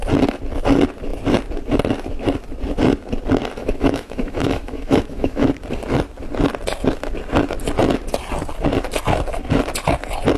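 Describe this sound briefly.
Biting and crunching of frost-covered ice chunks, a dense, steady run of crisp crackles and crunches.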